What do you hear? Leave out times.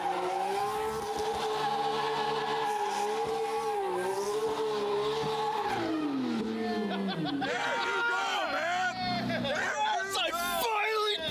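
Porsche 911 flat-six engine held at high revs while the car spins donuts, rear tyres squealing and smoking, the revs dipping briefly several times.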